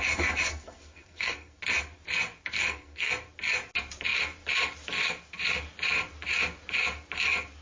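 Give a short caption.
A hand file rasping across a wooden dagger handle held in a vise, first in quick continuous strokes.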